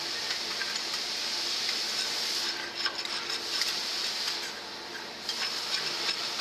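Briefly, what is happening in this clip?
Steady machinery hiss from a tilted rotary drum discharging grey dross into a cart, broken by sharp metal knocks and scrapes as steel rods strike and scrape the drum's mouth.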